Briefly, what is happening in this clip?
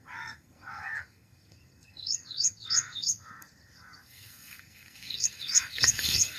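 Crows cawing in repeated harsh calls, with bouts of very rapid, high-pitched chirping from a smaller bird in between.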